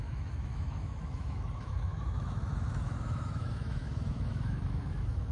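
Steady low rumble of road traffic, swelling slightly as a vehicle passes about two to five seconds in.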